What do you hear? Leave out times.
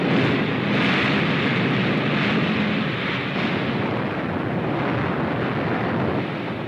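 Katyusha rocket salvo.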